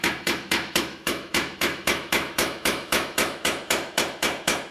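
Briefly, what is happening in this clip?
Hammer tapping a nail through aluminum fascia into the subfascia.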